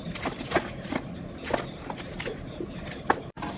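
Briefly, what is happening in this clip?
Hands opening a chocolate gift box and rummaging through foil- and paper-wrapped chocolates: scattered light crinkles and clicks.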